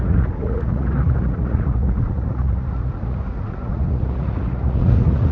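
Wind buffeting the microphone of a camera mounted outside a moving car, over a low rumble of road and engine noise. It grows a little louder near the end.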